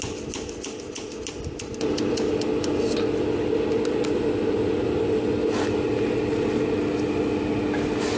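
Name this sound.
clicks and fan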